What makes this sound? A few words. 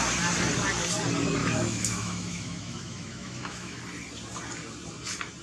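vehicle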